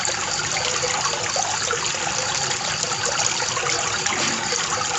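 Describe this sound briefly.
Water from a koi pond fountain splashing and trickling steadily into the pond.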